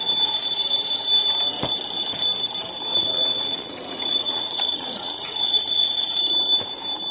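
A battery-powered quartz table alarm clock's alarm sounding continuously in a steady, shrill, high-pitched ring. There is a single light knock from the clock being handled about two seconds in.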